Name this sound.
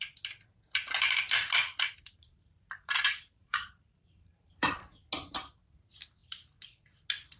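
spoon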